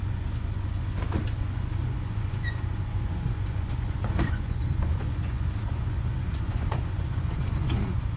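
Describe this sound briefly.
Ambulance engine idling with a steady low hum, while a metal-framed stretcher is loaded into the rear compartment with several sharp clanks and knocks.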